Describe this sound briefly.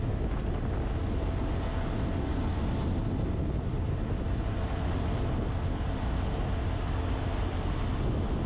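Steady wind buffeting on the microphone of a moving motorcycle, with the engine running steadily underneath.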